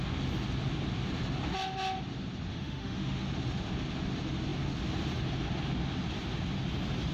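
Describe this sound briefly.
A passenger train running at speed, heard from inside the carriage as a steady rumble and rush.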